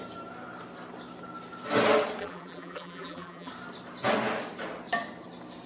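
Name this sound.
rooster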